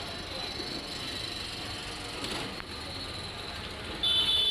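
Steady street traffic noise, with a single sharp click in the middle and a short, high-pitched vehicle horn toot near the end.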